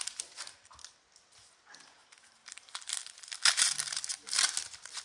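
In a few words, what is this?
foil wrapper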